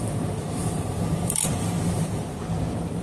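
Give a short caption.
Handling noise from hands working a wig's strands.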